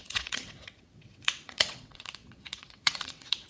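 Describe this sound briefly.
Hockey card pack wrapper crinkling and tearing as it is handled and opened by hand, in short irregular crackles.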